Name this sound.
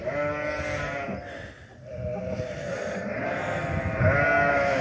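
sheep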